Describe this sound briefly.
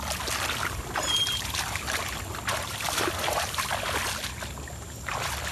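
Irregular swishing and splashing from wading through tall wet grass and shallow swamp water, with a mesh hand net being pushed through the water and vegetation.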